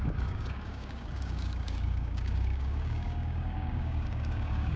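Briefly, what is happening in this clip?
Small farm tractor's diesel engine running steadily while it works a hydraulic sugarcane grab loader, with occasional short clanks.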